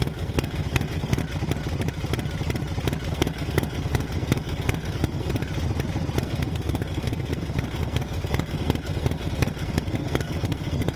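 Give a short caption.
Harley-Davidson Low Rider S with a stage 3 Milwaukee-Eight 122 V-twin, S&S 475 cam and Two Brothers Racing (TBR) exhaust, idling with a raspy pulsing exhaust note.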